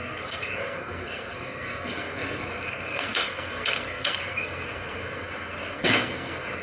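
A baby's hand slapping at a laptop keyboard: a handful of sharp, irregular clacks and knocks, two close together near the start, three in quick succession in the middle and one heavier knock near the end, over a steady hiss.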